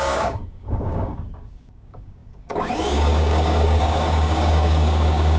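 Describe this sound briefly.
DeWalt cordless circular saw cutting plywood.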